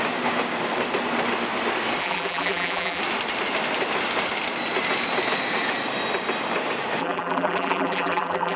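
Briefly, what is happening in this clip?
JNR steel-bodied electric trains running past on the adjacent tracks, a steady loud running noise throughout.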